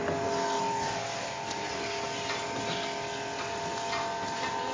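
A steady machine hum made of several held tones, with a sharp knock right at the start and a few faint clicks after it.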